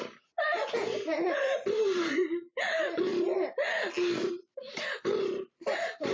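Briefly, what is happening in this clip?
Two-month-old baby cooing and gurgling, a string of short pitched vocal sounds with brief pauses between them.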